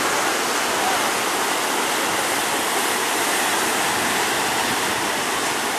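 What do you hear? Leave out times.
Steady rushing of water, an even hiss with no breaks or surges.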